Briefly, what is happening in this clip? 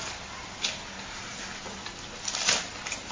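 A person eating with his hand: quiet chewing and mouth sounds, with a few short, sharp smacks and clicks scattered through.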